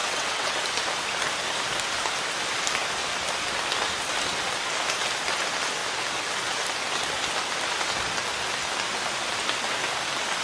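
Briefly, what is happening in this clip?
Light rain falling steadily, an even hiss of drops with scattered sharper drips.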